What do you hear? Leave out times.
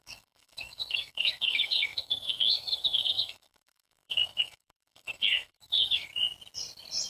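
Small birds chirping and calling on and off: quick runs of notes mixed with short, higher peeps, with a couple of brief pauses.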